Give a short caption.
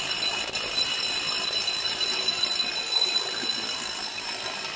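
Snap-on CT761 3/8-inch cordless impact wrench hammering hard and steadily on a tightly torqued nut, trying to break it loose.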